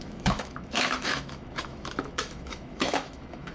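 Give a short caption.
Pringles can being opened: the plastic lid coming off and the foil seal peeling and tearing, heard as a run of sharp crackling clicks.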